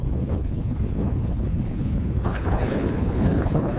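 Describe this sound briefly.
Wind buffeting the microphone over the steady wash of surf breaking on a sandy beach.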